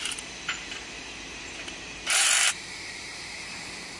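Pipe welding turning roll running under test, its motor and helical-gear drive giving a steady mechanical hum. About two seconds in, a short loud burst of hiss cuts in and stops under half a second later.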